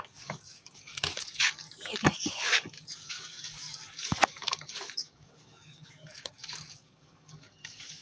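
Eggplant leaves and stems rustling as hands pick the fruit off the plant, with a few sharp snaps and crinkles.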